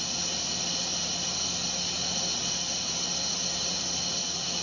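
Heavy CNC roll-turning lathe cutting a spinning steel roll: a loud, steady high-pitched hiss of the tools in the metal, with several steady tones running through it.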